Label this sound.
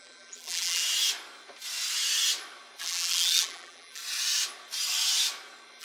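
spray gun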